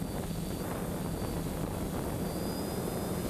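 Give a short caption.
DJI F450 quadcopter's electric motors and propellers humming steadily with a faint high whine, heard from the camera on board, with wind noise on the microphone.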